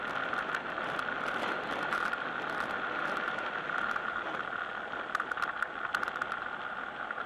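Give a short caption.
Steady running noise of a road vehicle on the move, picked up by a camera mounted on it.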